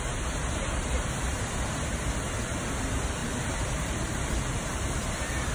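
Minnehaha Falls, a waterfall plunging into its pool, making a steady, unbroken rush of falling water.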